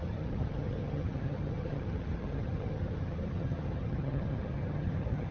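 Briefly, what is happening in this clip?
Scania R tractor unit's diesel engine idling steadily, a low even running sound, with a few light clicks.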